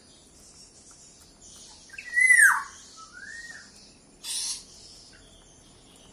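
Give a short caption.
Bird calling in an aviary.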